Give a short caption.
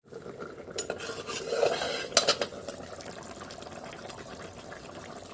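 Steel lid on an iron karahi, clinking a few times against the rim, over a fish curry simmering quietly underneath.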